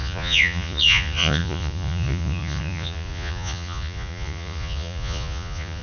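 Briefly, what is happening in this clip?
Birds calling outdoors a few times.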